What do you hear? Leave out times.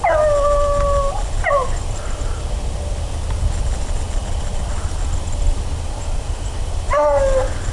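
Beagles baying as the pack works a rabbit's track.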